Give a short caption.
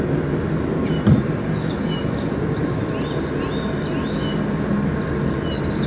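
Birds chirping in several bursts of short high calls over a steady low background noise.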